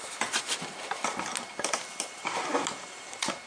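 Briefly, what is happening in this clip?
Camcorder being handled and zoomed in: a faint scatter of light, irregular clicks and ticks.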